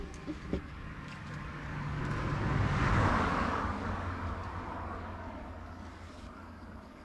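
A car passing over the road bridge: its tyre and engine noise swells to a peak about three seconds in, then fades away. A few small clicks come in the first second.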